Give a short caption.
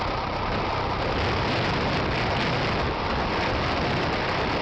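Engine and propeller of a single-engine light aircraft, heard from inside its cabin, running steadily with a low hum.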